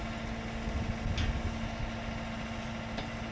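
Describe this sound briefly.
Excavator engine running steadily with a constant hum, cutting in abruptly after a brief silence. Over it come sharp metal clanks.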